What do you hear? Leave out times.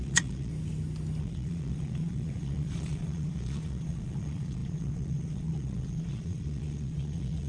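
A steady low hum on one pitch.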